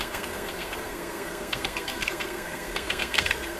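Typing on a computer keyboard: quick, irregular keystroke clicks, fairly faint.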